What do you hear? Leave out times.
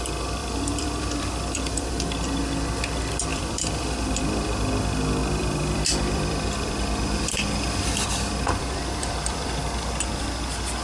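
Pen-sized cordless electric screwdriver running with a steady high whine while driving small screws into a diecast toy tractor.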